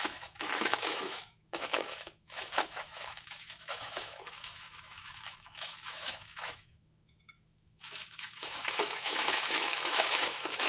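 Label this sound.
food wrapper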